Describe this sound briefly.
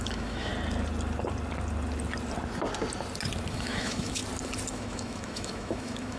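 Wooden spoon and fork clicking and scraping through a tray of meatballs, noodles and chili sauce as the food is mixed, with a faint steady hum underneath.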